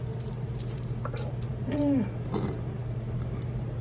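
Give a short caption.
Glass canning jars and vegetables being handled as onion is packed down into quart jars: scattered light clicks and knocks.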